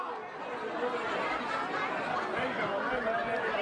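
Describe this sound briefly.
Many voices of a crowd of guests talking and calling out over one another in a large, echoing hall.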